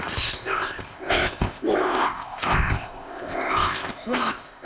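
A rapid string of short human grunts and exertion noises, about seven in all, one every half second or so. Each one is abruptly cut against the next, and occasional thuds and sharp knocks fall between them.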